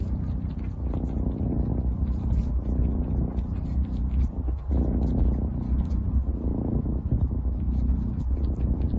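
A cat purring, a steady low rumble, with faint scratchy ticks from its paw working into a fleece blanket.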